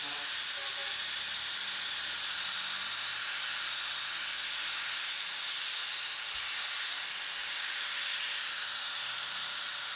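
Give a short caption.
Electric angle grinder with a cutting disc running continuously as it cuts into a block of sandstone. It makes a steady motor whine under a loud hiss of the disc in the stone.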